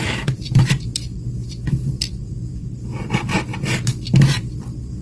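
Rotary cutter rolling through layered terry cloth on a cutting mat as the excess is trimmed, a scraping, rubbing sound, with a few knocks from handling the fabric and tools, the loudest about four and a half seconds in.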